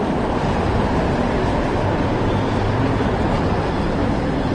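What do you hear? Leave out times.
City street ambience on a wet street.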